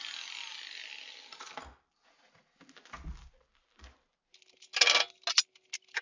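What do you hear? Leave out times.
An angle grinder spinning down after cutting steel.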